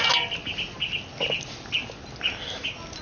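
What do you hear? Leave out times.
Hands rubbing marinade into a whole raw chicken in an aluminium basin: wet squishing and scraping, broken by irregular metallic clinks and rings from the basin and the cook's bangles.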